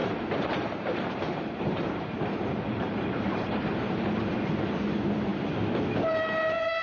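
Ferrovie Nord Milano electric train running on the rails with a steady rumble, then its horn sounds one steady note about five and a half seconds in and holds.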